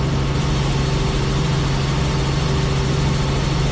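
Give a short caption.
Helicopter in flight: the engine and rotors make a loud, steady drone with a strong low hum and no change in pitch.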